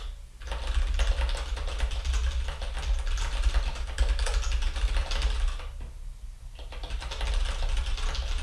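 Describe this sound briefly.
Typing on a computer keyboard: a few scattered keystrokes.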